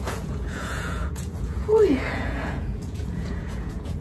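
A woman's breathy gasp, then a short falling cry about two seconds in: her reaction to hard wax being ripped off her underarm, which she calls very painful.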